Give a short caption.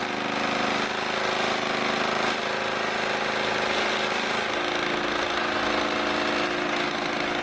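Homemade scroll saw, driven by a recycled electric fan motor, running steadily with a constant mechanical buzz as its reciprocating blade cuts a small block of wood.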